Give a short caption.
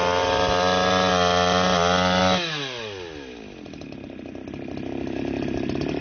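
Two-stroke petrol chainsaw sawing through a branch at high revs.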